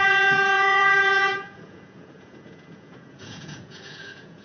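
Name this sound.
train horn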